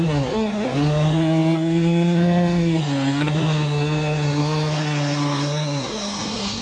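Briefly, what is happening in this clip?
Radio-controlled model helicopter running and flying, a steady buzzing drone whose pitch dips briefly and comes back again and again.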